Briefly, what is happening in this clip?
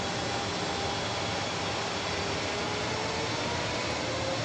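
JR Freight EF210 electric locomotive moving along the yard tracks.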